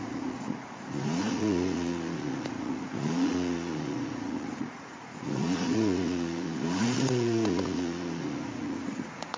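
Audi TT with a Capristo aftermarket exhaust, revved while stationary: the engine note sweeps up quickly and falls back about five times, then settles to a steady idle with a few sharp cracks near the end.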